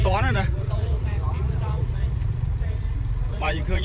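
Several people talking, loudest in the first second and again near the end, over a steady low rumble.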